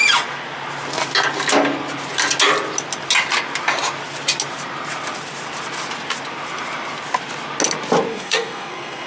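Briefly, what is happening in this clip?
Metal clinks, clicks and knocks at irregular intervals as trailer coupling hardware is handled, the air-line glad hands and fittings.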